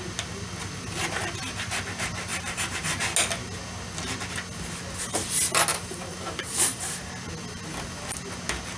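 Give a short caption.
Small hand file scraping in short, scattered strokes on styrene plastic glued into a gap in model railroad rail, trimming it flush.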